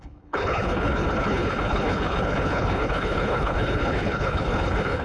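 Electric starter cranking an inline-six outboard motor with a compression gauge screwed into one cylinder, to take the cylinder's compression reading. It starts suddenly about half a second in and runs steady and loud for nearly five seconds with a high whine, then stops.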